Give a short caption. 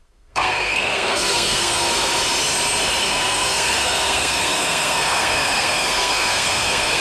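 Light knocks and rubs as a split birch log is handled and set on the saw.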